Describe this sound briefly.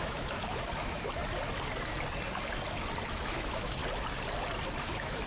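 Marsh ambience: a steady trickle of shallow water, with faint high bird chirps now and then.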